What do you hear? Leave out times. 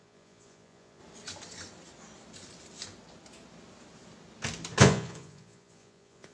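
Microwave convection oven door being shut: a few faint clicks and knocks.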